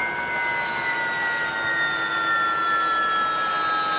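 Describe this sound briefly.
Jet engine sound.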